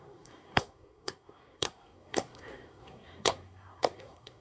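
Green glitter slime being poked and pressed by fingers, giving off about six sharp, irregularly spaced pops as trapped air bursts out of it.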